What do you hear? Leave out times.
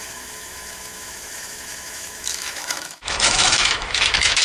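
A faint steady hum.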